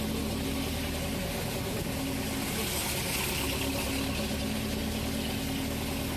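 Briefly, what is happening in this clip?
Vehicle engine running steadily with road noise, heard from inside the moving vehicle.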